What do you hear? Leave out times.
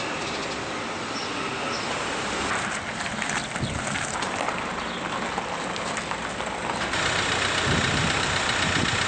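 City street ambience: a steady wash of road traffic.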